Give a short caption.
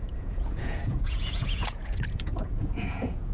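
Wind buffeting the microphone over a low steady rumble.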